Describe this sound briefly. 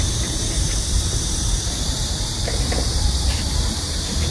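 A steady chorus of insects chirring over a low rumble, with a few faint clicks.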